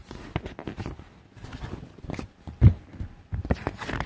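Pages of a paperback picture book being turned by hand: irregular paper rustling and handling clicks, with a dull thump about three seconds in.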